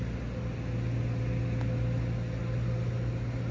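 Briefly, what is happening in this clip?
Steady low rumble of city road traffic, with a constant low hum underneath.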